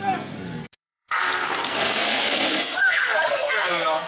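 Voices calling out over a loud rushing noise, after a brief drop to silence about a second in.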